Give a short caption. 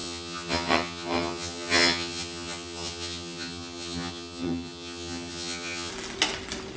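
Food sizzling on a tabletop barbecue grill over a faint steady hum.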